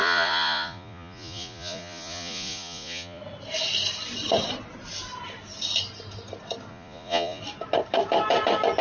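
Stainless-steel mesh sieve of crushed naphthalene granules being shaken and handled, with rustling and one sharp knock about halfway through. About seven and a half seconds in, the sieve is tapped rapidly, about five metallic, ringing taps a second, to knock the fine powder through the mesh.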